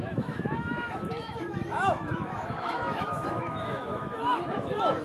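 Indistinct voices of several people at once, calling and talking over each other across an open sports field.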